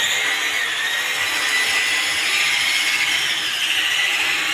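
Handheld electric drill running steadily under load with a high whine, drilling into the wall cabinet's mounting.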